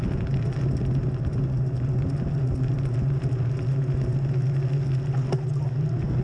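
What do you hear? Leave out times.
Steady rumble and wind noise of a knobbly-tyred bike rolling along a rough trail, picked up by a camera mounted on the bike.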